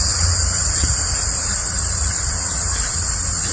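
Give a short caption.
Steady high-pitched insect chorus, with a low rumble underneath.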